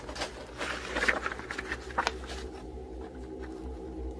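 Soft rustling and a few sharp clicks of handling during the first two seconds or so, over a steady low hum that carries on alone afterwards.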